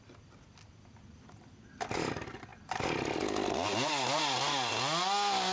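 Two-stroke gas chainsaw started about one and a half seconds in. It catches a second later and revs unevenly up and down, then holds at a steady high pitch near the end as it is set to a hardwood slab.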